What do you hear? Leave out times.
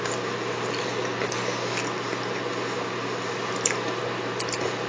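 A person chewing a mouthful of deep-fried Hostess cupcake with a crispy crust, quietly, with a couple of small sharp clicks from the mouth, over a steady low hum.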